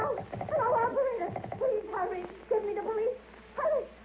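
Wordless vocal cries with a wavering, bending pitch, broken into several stretches, from an old radio-drama recording.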